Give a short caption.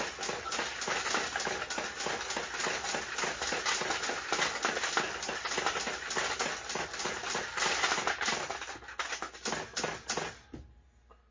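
Steel balls of a vintage mechanical pachinko machine being fired one after another and clattering down through the metal pins.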